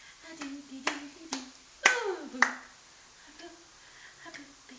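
A person clapping their hands, several sharp irregular claps with the loudest about two seconds in, mixed with short playful vocal sounds and one falling 'whooo'-like voice glide, made to get a baby to laugh.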